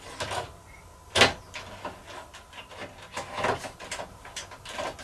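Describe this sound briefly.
A T8 LED tube being handled and twisted into the lampholders of a fluorescent light fitting: irregular clicks, knocks and light scraping.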